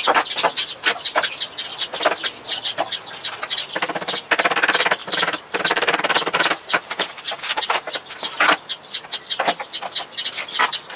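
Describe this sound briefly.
Handling noise from setting up a jig: scattered clicks and knocks of an Irwin Quick-Grip bar clamp and a long spirit level being positioned and clamped on a wooden tabletop.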